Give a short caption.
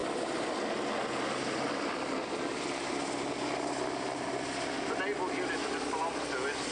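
Royal Navy Merlin HM1 helicopter flying close by: a loud, steady noise of its three turboshaft engines and rotors.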